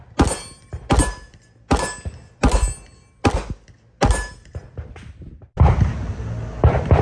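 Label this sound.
pistol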